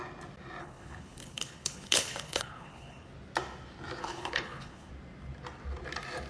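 Cooked crab shell being cracked and pried apart by hand: sharp cracks and snaps, the loudest about one and a half seconds in, with scraping and crackling of shell between them.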